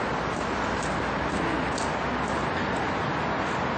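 Steady outdoor background noise, with a few faint light ticks about every half second.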